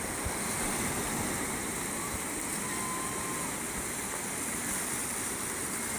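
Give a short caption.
Small sea waves breaking and washing over a shallow, rocky shore.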